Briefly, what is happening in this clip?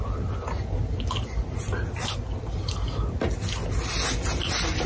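Pringles potato crisps being bitten and chewed: an irregular run of small, sharp crunches.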